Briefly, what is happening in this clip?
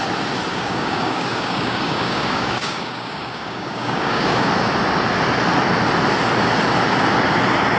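Handheld gas torch flame running with a steady roar as it is played over raw steel plate.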